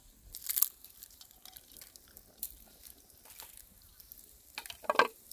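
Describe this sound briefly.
Cooking sounds.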